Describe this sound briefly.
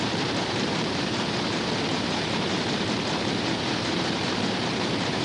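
Steady, even rushing noise of a ship's engine room, with no distinct tool sounds standing out.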